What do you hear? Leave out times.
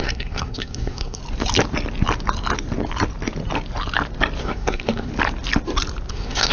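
Close-miked mouth sounds of eating.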